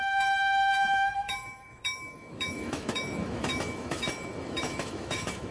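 A train horn sounds one steady note for about a second and a half. A chime rings once, and then a train runs past with its wheels clattering irregularly over the rail joints under a faint ringing tone.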